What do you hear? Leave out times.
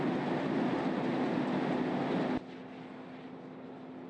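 Loud, steady roar of a fire engine's diesel engine and pump running at high revs to supply hose lines at a house fire, with a constant low hum.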